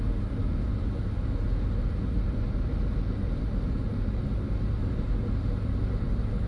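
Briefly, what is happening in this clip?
Car driving at a steady speed: a constant low rumble of tyre and engine noise.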